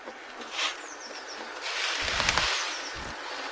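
Water sloshing and splashing as people wade in a shallow brook and drag debris out of it, with a louder stretch of splashing about one and a half seconds in.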